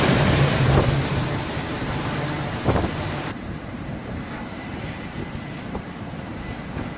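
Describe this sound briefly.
E-2 Hawkeye's twin turboprop engines, a propeller drone with a high turbine whine, landing on a carrier deck.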